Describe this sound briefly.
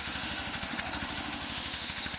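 A homemade belt-driven circular saw bench runs steadily under engine power as its toothed blade rips through a coconut palm trunk, giving a constant engine drone mixed with the sawing.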